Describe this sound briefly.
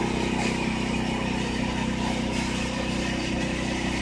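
Generator running at a steady speed, a constant engine hum.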